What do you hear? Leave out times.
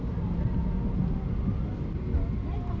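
Steady low hum and rumble inside an airliner's cabin while it is parked at the gate with the engines not running, the sound of the cabin ventilation, with faint passenger voices behind it.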